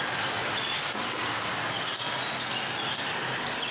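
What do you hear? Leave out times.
Outdoor ambient noise: a steady rush that slowly fades.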